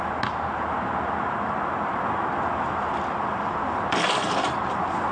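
A basketball bouncing on asphalt, two sharp bounces near the start, over a steady rushing background noise. About three and a half seconds in, a short burst of rattling knocks as the thrown ball comes down around the hoop.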